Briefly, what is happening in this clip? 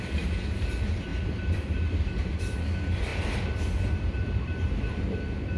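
Freight cars of a slow-moving mixed freight train rolling past: a steady low rumble of steel wheels on rail, with a few sharp clanks here and there and a thin, steady high tone over it.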